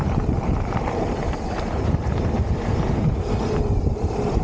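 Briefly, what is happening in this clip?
Wind rushing over the microphone, with the rumble and scattered clatter of a Specialized Stumpjumper mountain bike's 2.8-inch plus tyres rolling over a dirt trail.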